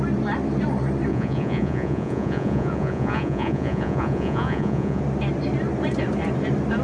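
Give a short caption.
Saab 340B+ turboprop engine and propeller running, heard from inside the cabin.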